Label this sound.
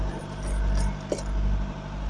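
truck engine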